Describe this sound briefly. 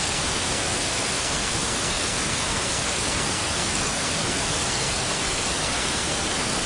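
Loud, steady white-noise static hiss, strongest in the highs.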